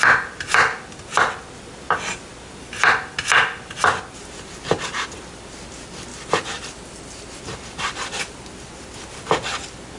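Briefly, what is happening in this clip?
A kitchen knife slicing bok choy stems on a wooden cutting board.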